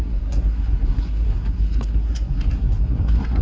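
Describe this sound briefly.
Car driving slowly over a dirt track, heard from inside the cabin: a steady low rumble of engine and tyres, with scattered light clicks and rattles.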